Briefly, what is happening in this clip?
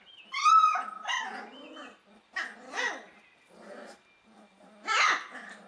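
A litter of young puppies yipping and whining: short high yelps scattered throughout, with several cries that fall in pitch.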